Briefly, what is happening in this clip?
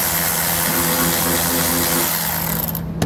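Cordless ratchet running in three spells.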